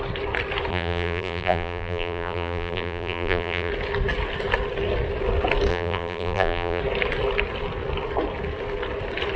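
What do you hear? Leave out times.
Lauf Anywhere gravel bike rolling on a loose gravel road: tyres crunching, with small stones clicking and a low rumble.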